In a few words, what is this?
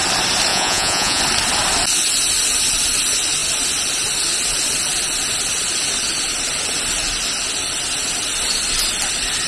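running water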